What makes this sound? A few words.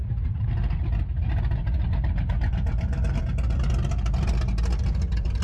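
car engine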